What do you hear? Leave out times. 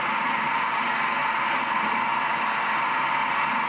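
Nagema bowl cutter running steadily, its rotating bowl and spinning knives chopping meat into sausage batter. An even machine noise with a prominent mid-pitched whine that holds constant throughout.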